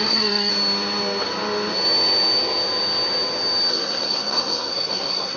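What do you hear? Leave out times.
Bagless Black+Decker upright vacuum running on a rug with a steady high-pitched motor whine.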